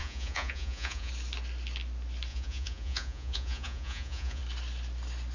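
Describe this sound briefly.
Origami paper rustling and crinkling as it is folded and creased by hand, with scattered small sharp crackles, over a steady low hum.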